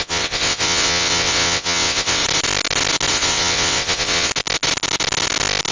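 Loud static hiss like white noise, with no tone or voice in it, cutting out for an instant now and then.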